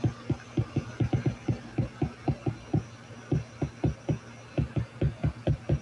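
A stylus tapping and scraping on a tablet screen during handwriting: a quick, irregular series of soft knocks, about four or five a second, over a faint steady hum.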